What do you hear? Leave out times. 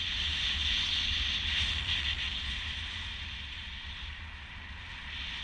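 Wind rushing over the camera's microphone in flight under a speedflying wing.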